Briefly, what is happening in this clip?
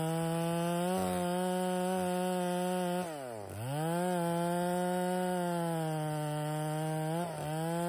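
Stihl 046 two-stroke chainsaw with a long 32-inch bar and a dull square-ground chisel chain cutting through a large pine.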